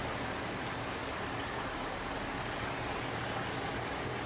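Steady city street noise, a continuous hum of road traffic. Near the end it briefly grows louder and a short, high, thin whistle sounds.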